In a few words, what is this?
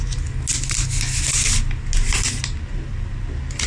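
foil wrapper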